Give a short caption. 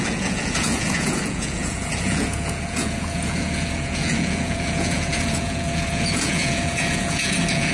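New Holland diesel tractor engine running steadily as it hauls two trailers heavily loaded with sugarcane, with scattered clicks and knocks.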